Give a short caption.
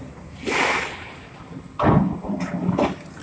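Demolition by excavator.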